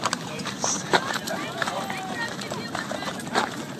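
Horses' hooves thudding irregularly on sandy ground as they walk and trot past, with indistinct voices of people in the background.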